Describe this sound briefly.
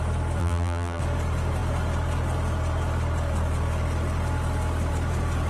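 Tractor engine running steadily while driving an air-blast orchard sprayer that is misting the trees. A deep, even hum with a fainter steady whine above it.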